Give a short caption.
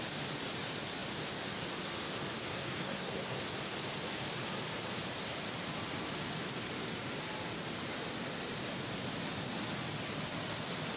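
A small waterfall cascading over rocks, water rushing steadily.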